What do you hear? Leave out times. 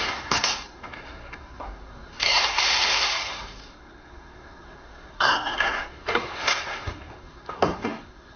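Dry fried peanuts poured in rattling rushes from a bottle and a cup into a metal frying pan.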